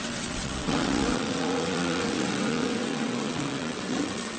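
A motor vehicle's engine running close by, a steady hum that comes in about a second in and dies away just before the end.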